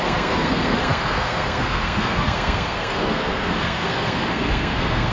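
Wind buffeting the microphone in irregular gusts over a steady rush of sea surf.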